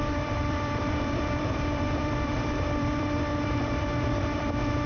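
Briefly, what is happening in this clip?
Electric motor and propeller of an FPV flying wing running at a steady whine, heard from the onboard camera, with wind rushing over the microphone as a heavy low rumble.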